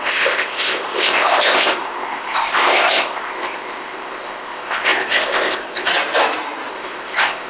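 Crumpled kraft packing paper and paper leaflets rustling and crinkling as they are handled, in irregular bursts, the loudest about three seconds in.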